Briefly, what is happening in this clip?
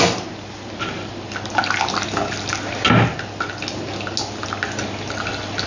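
Chicken bone stock draining and dripping through a stainless-steel mesh strainer into a bowl.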